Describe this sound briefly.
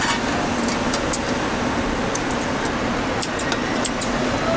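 Metal spatula and tongs clinking and scraping against a steel tteokbokki tray and serving dishes, scattered sharp clinks over a steady background of street-stall noise and hum.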